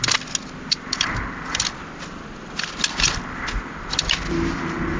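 Scattered sharp clicks and taps from handling tools and metal parts, the two loudest about three seconds and four and a half seconds in. A steady machine hum starts near the end.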